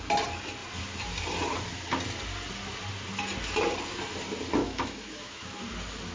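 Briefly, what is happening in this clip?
A metal spatula scraping and knocking against the inside of an aluminium pressure cooker as potato and pointed gourd pieces are stirred into fried masala, with a steady sizzle of the vegetables frying in oil underneath.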